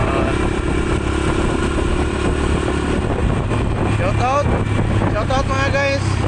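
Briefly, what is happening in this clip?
Motorcycle engine running steadily as the bike rides along, with voices talking now and then.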